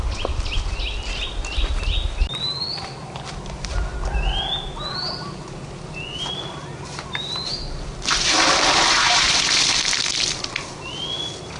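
Water poured from a clay pot into a stone pond, splashing for about two seconds near the end. A bird repeats a short rising call several times.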